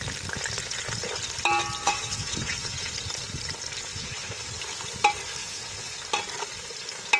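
Sliced onions sizzling as they fry in hot oil in a large metal pot. A steel ladle stirs them and clinks sharply against the pot a few times.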